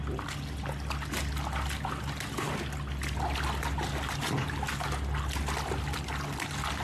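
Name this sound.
water splashing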